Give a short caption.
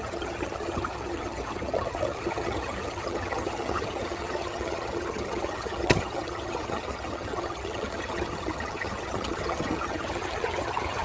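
Small stream of water trickling and flowing steadily.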